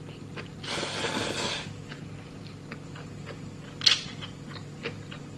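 A person slurping instant noodles from a cup: one noisy slurp lasting about a second, then small mouth and fork clicks with one sharp click about three and a half seconds in, over a steady low hum.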